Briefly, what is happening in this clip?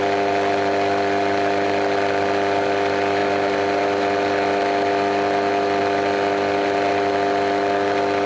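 Kolb Kolbra ultralight's engine and propeller droning steadily in cruise flight, heard from inside the cockpit, with a constant rushing hiss above the drone.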